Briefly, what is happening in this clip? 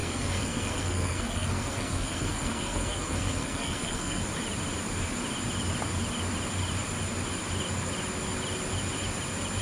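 Steady chorus of forest insects: a continuous high shrill buzz with a faster pulsing trill under it.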